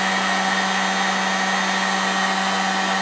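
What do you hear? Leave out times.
Electric heat gun left running on its low setting: a steady blowing hiss with a constant low hum.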